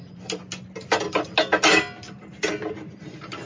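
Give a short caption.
Irregular clicking, rattling and knocking as Torx bolts are worked out of an air compressor's top cover with a hand tool, with the loose metal parts clattering in short clusters.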